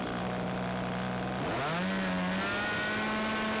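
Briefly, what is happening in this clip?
Model airplane glow-plug engine, heard from a camera mounted just behind its cylinder head.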